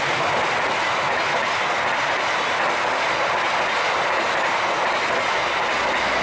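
Passenger train coaches passing close by at speed: a loud, steady rush of steel wheels running on the rails, with clickety-clack from the rail joints.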